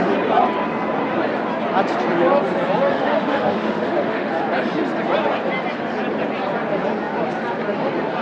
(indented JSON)
{
  "title": "Donegall Pl, Belfast, UK - Northern Ireland Centennial Parade – May 28, 2022",
  "date": "2022-05-28 15:00:00",
  "description": "Due to the Covid-19 pandemic, the Northern Ireland Centennial Parade was delayed by one year. It was finally held on May 28, 2022, and hosted by The Grand Orange Lodge of Ireland. The parade featured around 130 bands and it began at the Stormont Estate, moving through to Belfast City Hall. This event marks the 100th birthday of Northern Ireland, with approximately 20,000 people in attendance. Recording is time-compressed to highlight a range of sounds from group gatherings, chants, whistles, bands, instruments, helicopters, vehicles, chatter, marching, drinking, and celebrating.",
  "latitude": "54.60",
  "longitude": "-5.93",
  "altitude": "14",
  "timezone": "Europe/London"
}